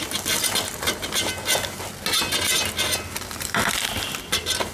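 Crispy deep-fried puris being torn and broken open by hand: an irregular run of crackles and crunches, with louder clusters about halfway through and near the end.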